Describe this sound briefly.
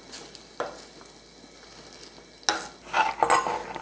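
Spoons and dishes knocking and clinking against a Korean stone pot (ttukbaegi) as ingredients are added.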